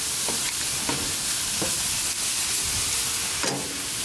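Marinated chicken drumsticks sizzling steadily on a hot grill grate, with a few short crackles as the marinade spits.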